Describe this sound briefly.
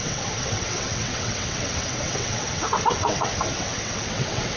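Domestic chicken clucking.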